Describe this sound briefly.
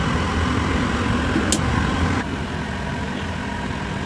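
Risotto sizzling and simmering in a frying pan on a gas stove as it is stirred with a plastic spatula, over a steady low hum.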